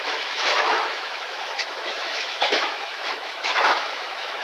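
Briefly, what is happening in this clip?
Car factory floor.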